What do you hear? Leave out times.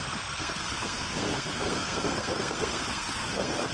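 Steady rushing noise of flowing or falling water.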